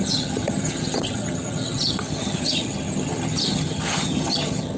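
Outdoor ambience: short, high, falling chirps repeat about once a second over a faint hiss. A single sharp click comes about a second in.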